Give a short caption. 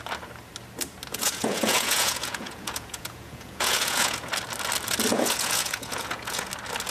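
A large sheet of ceramic window tint film crinkling and crackling as it is handled and slid over a wet windshield.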